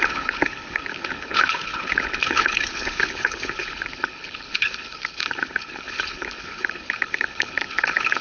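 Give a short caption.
Mountain bike being ridden over a rough forest trail: a continuous clatter of rapid clicks and knocks from the bike rattling and its tyres on dirt and leaf litter.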